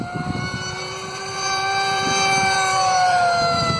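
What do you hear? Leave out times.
Electric motor of a RAD JET 800 radio-controlled model jet running on a four-cell pack, whining in flight overhead, its pitch sliding up and down as it speeds up and passes. A gusty rumble of wind on the microphone runs under it.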